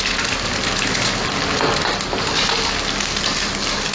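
Eggs frying in hot oil in a stainless steel wok with shallots and garlic: a steady sizzle dotted with scattered sharp pops and clicks.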